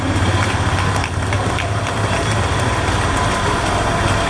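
Steady low hum of a motor vehicle engine running close by, with a couple of faint clicks between one and two seconds in.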